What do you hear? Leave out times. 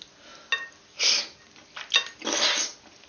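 A person loudly slurping creamy carbonara fettuccine noodles, a wet sucking sound coming in many short, irregular bursts.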